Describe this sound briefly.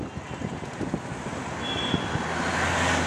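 City street traffic heard from a moving vehicle.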